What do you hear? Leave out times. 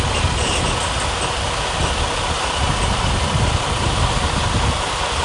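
Heavy American semi-trucks' diesel engines running as they drive past in a convoy, a loud steady rumble.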